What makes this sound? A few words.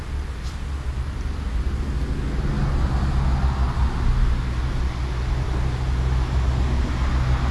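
road traffic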